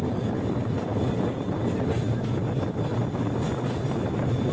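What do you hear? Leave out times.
Motorised bamboo train (norry) running along the railway track: a steady, loud rumble of its engine and its wheels on the rails.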